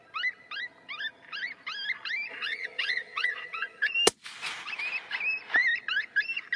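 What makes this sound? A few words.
predator call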